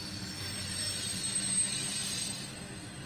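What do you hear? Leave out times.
Freight train rolling past, its wheels squealing in thin, high, steady tones over a low rumble of the cars.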